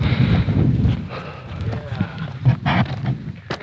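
Footsteps on dry, sandy desert ground as someone walks with the camera, over a low rumble of wind and handling on the microphone. A few sharper crunches and knocks come in the second half.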